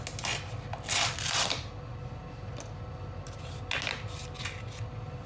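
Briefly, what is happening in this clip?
Paper sachet of baking powder being handled and torn open.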